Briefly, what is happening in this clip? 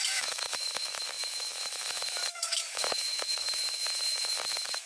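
Arc welding on steel fence posts.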